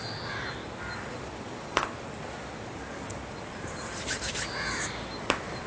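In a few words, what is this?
birds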